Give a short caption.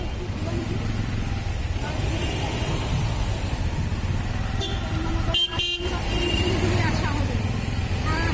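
Busy road traffic: vehicle engines running steadily.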